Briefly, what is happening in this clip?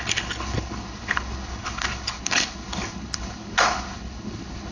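Store-bought green slime being pulled from its plastic tub and squeezed by hand, giving sticky crackling, clicking and popping.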